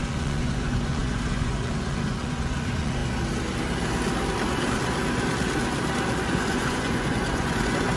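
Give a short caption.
John Deere 6300 tractor's diesel engine running steadily under load, heard from the cab, while it pulls a ditcher that cuts a ditch and throws soil.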